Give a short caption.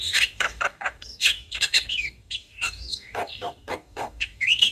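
Young Javan myna (jalak kebo) singing in full voice: a fast, unbroken run of sharp clicks mixed with short chirping notes that glide up and down.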